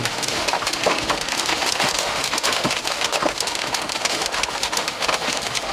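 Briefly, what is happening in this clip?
Heavy rain and hail hitting a truck, heard from inside the cab: a dense, steady drumming with many sharp knocks of hailstones striking the roof and glass.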